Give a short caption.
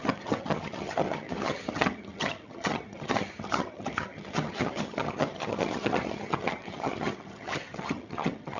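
A basenji digging at a fabric pet bed with its front paws.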